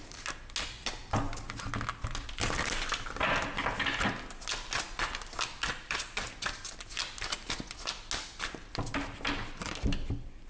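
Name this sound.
playing cards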